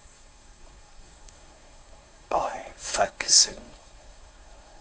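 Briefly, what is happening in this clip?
A man whispering close to the microphone in three short phrases with long pauses between them. A faint steady hum lies under the gaps.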